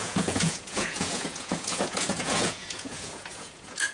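Rustling and scraping of packaging as hands rummage inside a cardboard parcel, ending with two sharp clicks as a small metal part is lifted out and handled.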